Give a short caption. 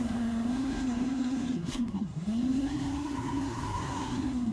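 The racing quadcopter's four Racerstar BR2205 2300kv brushless motors and 5-inch propellers are whining, heard from the on-board GoPro, with the pitch rising and falling as the throttle changes.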